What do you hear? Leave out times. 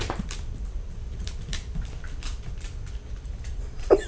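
Dogs' claws clicking and skittering on a hardwood floor as they scamper in play.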